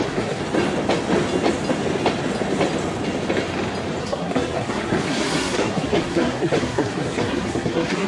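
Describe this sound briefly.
A coal train's hopper cars rolling through a grade crossing: a steady rumble of steel wheels on rail with a quick clickety-clack over the rail joints.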